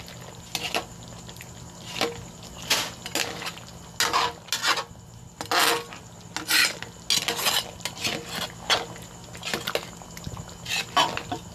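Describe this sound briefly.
Metal utensil clinking and scraping against a cooking pot in irregular clatters, as the cooked crab in its reduced sauce is dished out.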